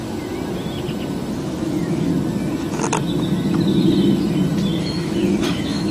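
Steady low outdoor background rumble with faint, scattered chirps of small birds, and two faint clicks about three and five and a half seconds in.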